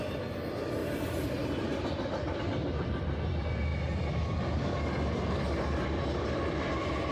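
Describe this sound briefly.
Double-stack intermodal freight train passing close by, its steel wheels running on the rails under container well cars.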